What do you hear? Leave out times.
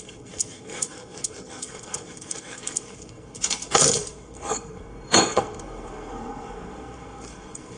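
A kitchen knife cuts through an orange on a stone countertop, with light ticks.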